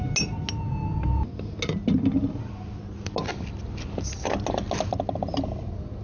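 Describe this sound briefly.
Sharp metal clinks and knocks as a pressure cooker is opened.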